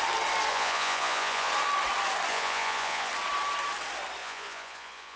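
Audience applause from a live recording, fading out steadily.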